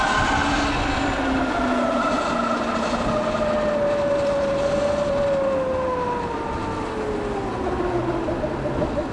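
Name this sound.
electric motorbike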